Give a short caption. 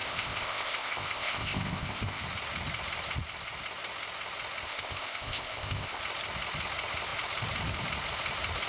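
Bucket truck's engine running steadily, with a gusty low rumble of wind on the microphone.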